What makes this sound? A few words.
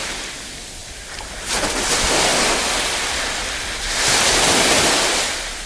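ocean waves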